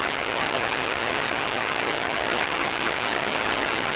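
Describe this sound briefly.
Steady, even hiss with no distinct events, cutting out for an instant a few times.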